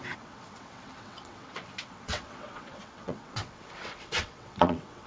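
A schedule 40 PVC pipe and a PVC end cap being handled, making about half a dozen light plastic knocks and clicks, the loudest near the end.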